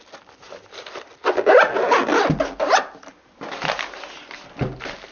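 Zipper on a soft carrying case being zipped shut, a rasping run of about a second and a half, followed by a low thump near the end as the case is set down.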